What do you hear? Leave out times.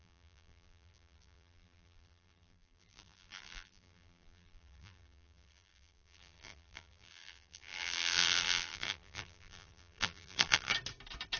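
Thin rusty tin-plate parts of a 1950s Joustra toy bus being taken apart by hand and with pliers: light metallic clicks and clinks.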